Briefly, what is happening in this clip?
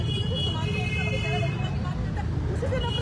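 People talking in an outdoor crowd, with a woman's voice to the fore, over a steady low rumble of traffic.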